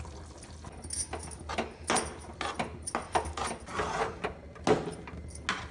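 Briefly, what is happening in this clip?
Stiff finger-millet dhedo being stirred in a steel pot with a flat metal spoon.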